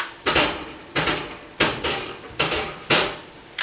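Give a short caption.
Metal clanks and rattles from a baking sheet loaded with steel sockets and wrenches being slid into an oven and set on the oven rack.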